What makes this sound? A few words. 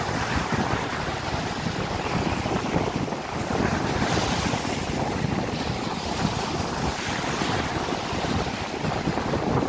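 ocean waves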